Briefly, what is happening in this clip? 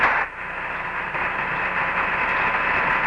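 Apollo mission radio loop: Houston's transmission ends and a short high beep, the Quindar tone, marks the release of the key.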